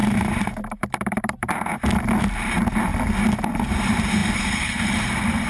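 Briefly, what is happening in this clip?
Snowboard sliding and carving over snow, a steady rumble and hiss from the board with wind buffeting the board-mounted camera's microphone.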